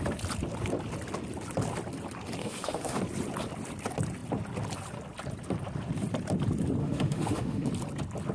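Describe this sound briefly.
Double-bladed kayak paddle strokes, the blades dipping and splashing on alternating sides.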